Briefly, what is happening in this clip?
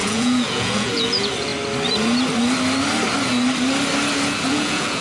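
Caterpillar 988 wheel loader's diesel engine revving up and down repeatedly as it carries a load, over a steady noise from the working machine.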